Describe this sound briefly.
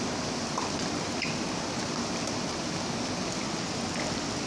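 Tennis rally on a hard court: a handful of short, sharp pops from the ball being struck by racket strings and bouncing.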